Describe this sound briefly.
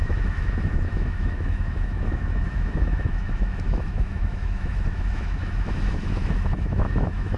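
Strong wind buffeting the microphone over the steady drone of a harbour tug's diesel engine, with a high whine held throughout.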